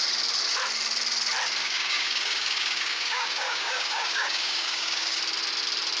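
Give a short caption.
Walk-behind gas lawn mower engine running steadily, with a chocolate Labrador retriever barking at it over and over in short, quick barks.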